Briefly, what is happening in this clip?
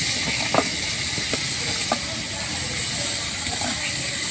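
Grated raw papaya sizzling in hot mustard oil in a wok (karai), with the spatula scraping and knocking against the wok and plate as it is pushed in and stirred.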